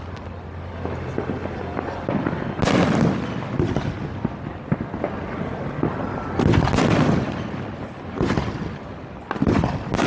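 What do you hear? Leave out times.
Fireworks display: aerial shells bursting one after another, a dozen or more bangs, each trailing off.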